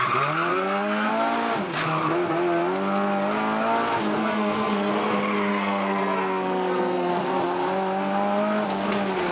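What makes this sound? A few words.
car engine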